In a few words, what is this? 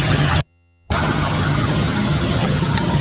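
ambient noise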